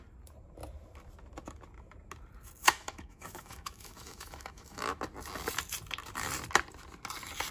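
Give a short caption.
A clear plastic blister pack being torn open from its backing card, the stiff plastic crackling and crinkling with many sharp clicks and snaps.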